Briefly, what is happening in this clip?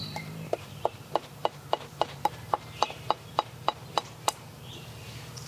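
Birds chirping outdoors over a steady faint low hum, with footsteps and rustling on dry ground in the first part.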